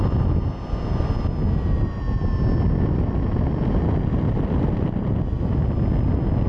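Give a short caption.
Airflow buffeting the microphone of a paraglider in flight, a loud steady rush. Over it a variometer sounds.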